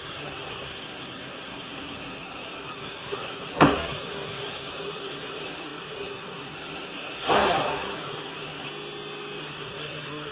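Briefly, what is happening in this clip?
Steady low electrical hum, with scattered clicks and knocks from cabinet doors and plastic storage containers being handled.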